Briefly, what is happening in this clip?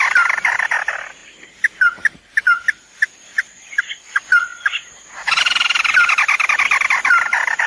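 Male and female crakes (tikusan mata merah) calling on a repeating lure recording.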